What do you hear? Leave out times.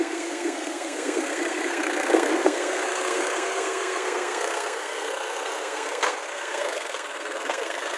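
Mahindra tractor's diesel engine running steadily while it pulls a puddler through flooded paddy mud on iron cage wheels.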